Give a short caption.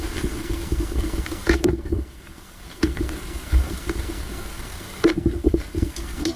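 A craft knife cutting around the seam of a cardboard tube: a continuous rough scraping and rubbing.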